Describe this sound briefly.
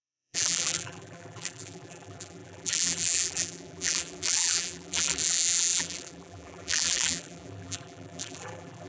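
Lego Mindstorms robot's servo motors whirring in short, irregular bursts as its arms grip, flip and turn a Rubik's cube, the cube's plastic layers rasping as they rotate.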